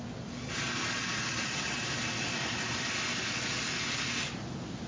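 A steady hiss lasting nearly four seconds, starting and stopping abruptly.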